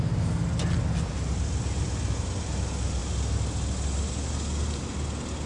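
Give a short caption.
A motor vehicle's engine running steadily: a low rumbling hum.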